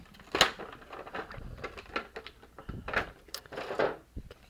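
Clear plastic blister packaging being handled and flexed, crinkling and crackling in a string of irregular sharp clicks.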